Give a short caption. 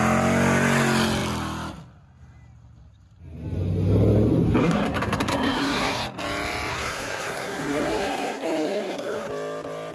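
Performance car engines revving hard and loud, the pitch sweeping up and falling back again and again.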